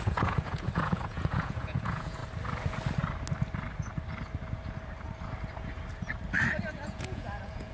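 Hoofbeats of two galloping racehorses on a sandy track, growing fainter as they gallop away. A brief louder sound breaks in about six and a half seconds in.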